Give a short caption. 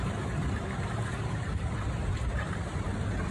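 Steady running, trickling water in an otter exhibit pool.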